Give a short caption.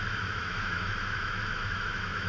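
Ford 302 (5.0 L) V8 of a 1995 F-150 droning steadily at cruising speed, with a constant rush of wind over the outside-mounted microphone.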